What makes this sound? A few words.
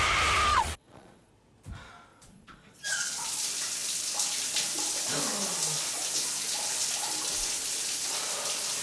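shower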